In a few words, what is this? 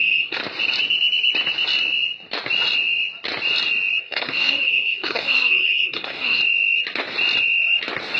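whistle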